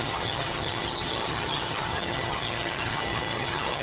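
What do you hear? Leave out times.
Pencil drawing a line along a metal strip guided by a square: faint scratching over a steady low hum, with a couple of small sharp ticks.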